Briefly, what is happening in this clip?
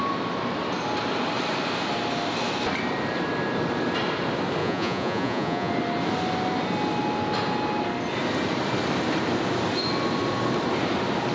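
Assembly-line noise of an overhead conveyor carrying suspended tractor engine-and-transmission assemblies: a steady rolling rumble like rail cars.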